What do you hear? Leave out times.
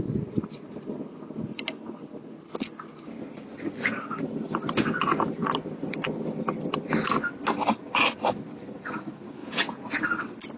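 Scattered metallic clinks, taps and knocks as a rusty truck air compressor cylinder head and a steel rod are handled on wooden blocks.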